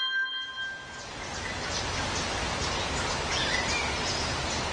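The last of a ringing chime dies away right at the start. It gives way to a steady outdoor ambience: an even rushing noise with faint bird chirps.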